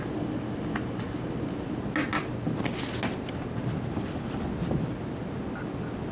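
A few short, sharp clicks and taps, two close together about two seconds in and one more a second later, over a steady background hiss.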